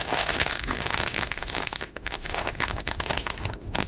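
Foil Pokémon booster pack wrapper being crinkled and torn open by hand: a dense, irregular run of crackles and rustles.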